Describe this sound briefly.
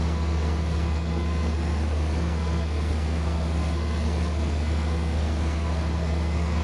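Large vertical band sawmill running with a loud, steady low drone that holds an even level throughout.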